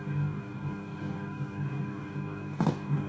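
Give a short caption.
Steady electrical mains hum.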